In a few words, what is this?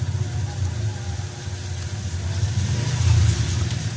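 engine rumble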